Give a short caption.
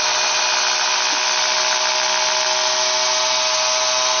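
DR-914L pneumatic dual-action (random orbital) air sander with a 6-inch pad running at full speed: a steady whine over hissing exhaust air.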